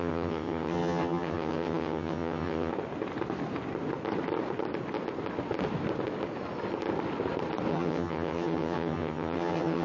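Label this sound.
fireworks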